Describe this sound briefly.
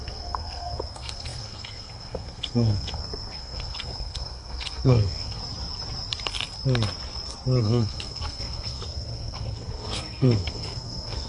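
A steady, high-pitched drone of insects. Over it, men give several short "mm" hums of approval, each falling in pitch, while they chew, with faint crisp chewing clicks between them.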